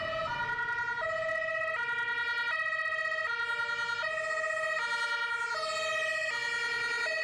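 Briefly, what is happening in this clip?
German two-tone emergency-vehicle sirens (Martinshorn) sounding as fire trucks and ambulances drive past one after another, several of the alternating two-note patterns overlapping.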